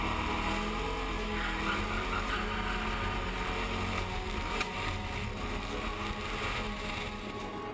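1967 Shelby GT500CR's 427 V8 running at speed, heard from a camera mounted low on the car's side along with wind and road rush. Near the end the high hiss drops away.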